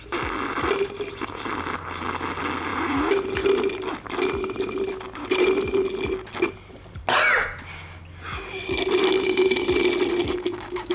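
Loud slurping and gurgling of sparkling water sucked through a straw from a bottle, in two long pulls with a short, sharp break between them about two-thirds of the way in.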